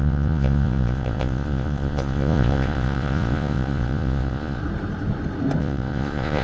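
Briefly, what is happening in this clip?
A screwdriver working screws out of a ceiling fan's metal motor casing: scattered small metallic clicks and clinks, over steady scrap-yard background noise.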